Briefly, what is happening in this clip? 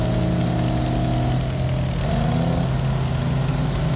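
Euclid TC-12 crawler bulldozer's twin two-stroke GM Detroit Diesel engines running under load as it pushes dirt.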